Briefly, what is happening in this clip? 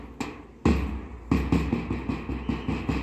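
A drum beaten in a steady repeating pattern to keep time for a drill.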